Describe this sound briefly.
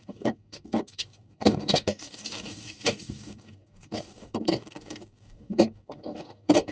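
Dishes and a gas stove's metal burner grates being handled: irregular knocks, clinks and scrapes, busiest in a few longer stretches of clattering and scraping.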